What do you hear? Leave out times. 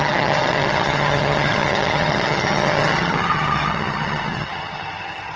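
Fiat 640 tractor's diesel engine running hard under load while pulling a heavily loaded sugarcane trolley through soft ground.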